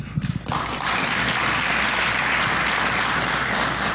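Audience applauding, starting about a second in and tapering off near the end.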